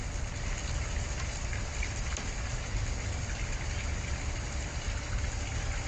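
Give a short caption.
Steady hiss over a low rumble and a faint steady hum.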